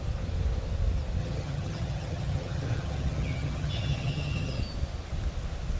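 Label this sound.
wind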